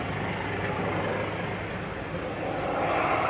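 Steady low drone of a distant engine, with a swell in the hum about two and a half seconds in.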